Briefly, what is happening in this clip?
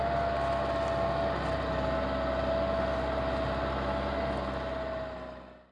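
Massey Ferguson 385 tractor's diesel engine working hard at full power, pulling a very heavily loaded sugarcane trolley, with a steady whine over the engine note.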